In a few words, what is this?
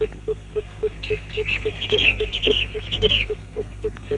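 ambience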